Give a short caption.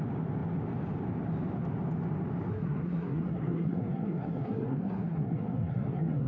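Steady cabin noise of a jet airliner in cruise: an even engine and airflow rumble and hiss.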